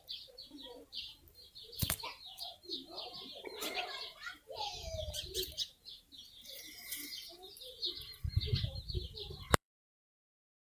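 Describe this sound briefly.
Outdoor garden ambience: birds chirping, with many short high chirps all through, under low thumps and rumbles of the handheld camera being moved.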